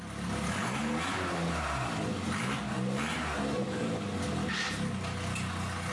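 Engine of a handbuilt prototype supercar running while parked, revved several times so that its pitch rises and falls.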